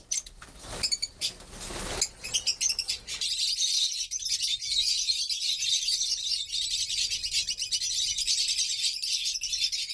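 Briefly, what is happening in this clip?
A flock of Fischer's lovebirds chattering in an aviary: dense, continuous high-pitched chirping.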